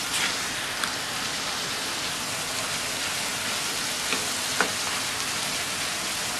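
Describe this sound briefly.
Pork mince and sliced eggplant sizzling in a frying pan, a steady frying hiss, with a few short clicks and scrapes as a spatula stirs and turns them against the pan.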